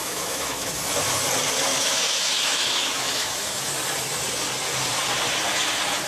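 Model Class 37 diesel locomotive running around the layout: a steady whirr of its motor and wheels on the track, swelling for a second or so about one and a half seconds in as it passes nearer.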